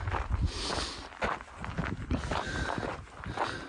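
A hiker's footsteps on a narrow rocky dirt mountain trail, a series of short irregular steps.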